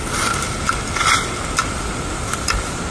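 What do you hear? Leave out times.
Scattered sharp clicks and scrapes of a stick and gloved hands clearing soil and leaf litter, over a faint, steady high-pitched whine.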